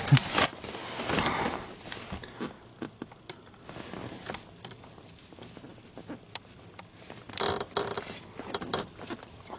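Clothing and body rustle, then faint scattered small clicks and taps of fingers working in a car's dash-end fuse panel, pushing a 10 amp fuse into place, with a short cluster of louder clicks near the end.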